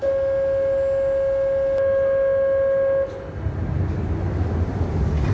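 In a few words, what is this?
metro train door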